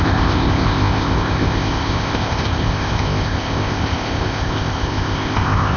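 Steady low outdoor background rumble with a light hiss, no single event standing out.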